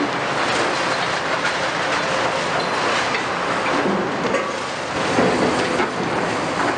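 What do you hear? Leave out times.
Demolition excavators at work on a concrete building: a steady din of diesel engines and hydraulics with crunching, clattering debris.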